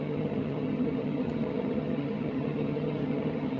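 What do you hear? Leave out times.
Tokyo Metro 17000 series subway train running at speed through a tunnel, heard from inside the car: a continuous rumble of wheels on rail with a steady low hum.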